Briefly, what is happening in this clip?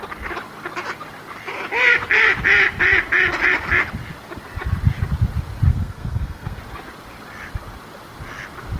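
Flock of mallards calling: soft chuckling calls, broken by two runs of loud, evenly spaced quacks, about eight or nine each.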